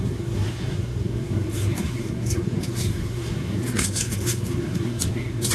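Scissors snipping thin aluminum foil: a few scattered short snips and foil crackles, over a low steady hum.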